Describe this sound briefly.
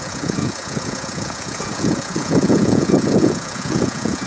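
Mount Etna's lava fountains erupting.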